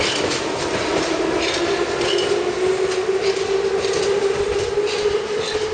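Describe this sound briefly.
Soviet-built Ev-series metro train running past close by, its wheels clicking rapidly over the rail joints under a steady whine that slowly falls in pitch.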